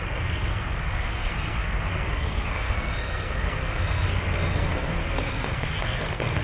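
Steady distant rumble of a Bombardier Dash 8-400 turboprop on its takeoff roll, with a few faint ticks near the end.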